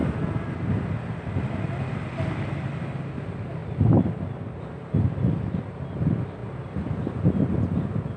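Wind buffeting the microphone on a moving motorcycle, in irregular gusts, with the motorcycle and road noise running underneath.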